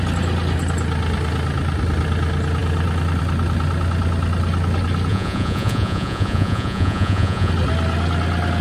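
John Deere loader tractor's diesel engine running steadily as the front loader scoops and lifts a bucket of chicken litter, with a steady whine over the low engine hum.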